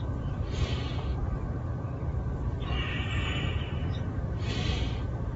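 A person breathing slowly and deeply, about two full breaths in and out, faint over a low steady rumble.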